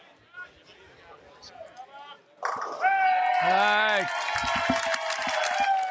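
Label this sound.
crowd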